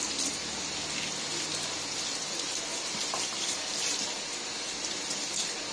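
Tap water running into a stainless steel sink, splashing off a pot and over the drain strainer as a steady faint hiss, with a few small drips and ticks.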